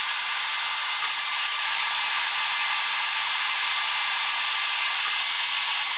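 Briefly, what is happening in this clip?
CNC router thread-milling holes in a plastic block: the spindle gives a steady high whine.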